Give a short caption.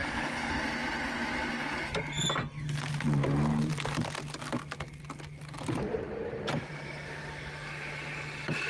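Pressure washer running steadily as it drives a water-hydraulic log splitter, with a constant hum.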